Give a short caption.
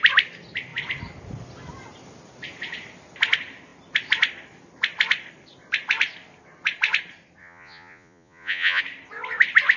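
Common quail calling.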